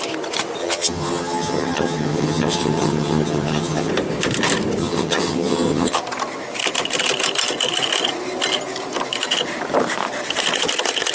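Hand ratchet clicking in quick runs as bolts are run in on a truck's front wheel hub and knuckle, with scattered metal tool clinks. A low steady rumble underlies the first half and cuts off abruptly about halfway.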